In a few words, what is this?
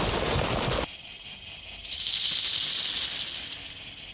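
insects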